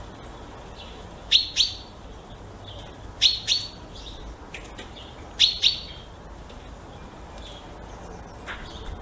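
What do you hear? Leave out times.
Chaffinch calling.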